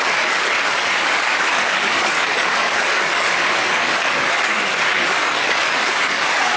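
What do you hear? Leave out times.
A large theatre audience applauding steadily during curtain-call bows.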